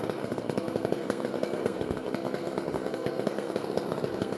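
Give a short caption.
McCulloch CP125 two-stroke chainsaw, freshly rebuilt and running without its clutch, bar or chain.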